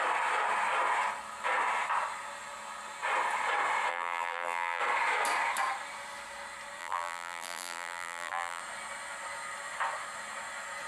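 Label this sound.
model train sound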